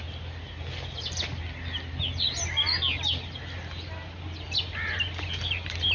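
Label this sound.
birds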